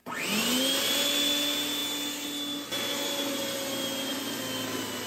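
Snow Joe SJ619E 14.5-amp electric snow thrower starting up about half a second in, its motor whine rising quickly to speed and then running steadily as it clears light snow.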